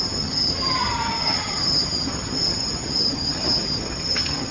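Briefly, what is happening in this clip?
Crickets trilling steadily in a fast, pulsing high chirr, faint overall. Soft chewing and occasional small mouth clicks come from a person eating a hot dog in a bun.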